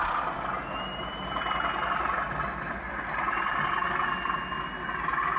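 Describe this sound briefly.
Model railway locomotives running with DCC sound.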